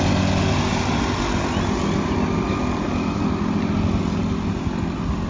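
Engine of a motor vehicle on the road, a steady low hum that is loudest at the start and slowly fades as it moves away.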